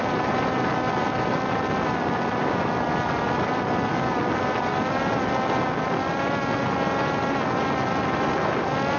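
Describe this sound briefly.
Parrot Disco fixed-wing drone's electric pusher motor and propeller running with a steady buzzing whine, its pitch wavering slightly, over a rush of air noise.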